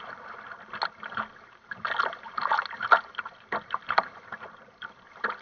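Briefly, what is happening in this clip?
Double-bladed kayak paddle dipping into the sea on alternate sides.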